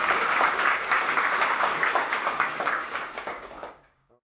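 Audience applauding, many hands clapping at once. It dies down about four seconds in and cuts off abruptly into silence.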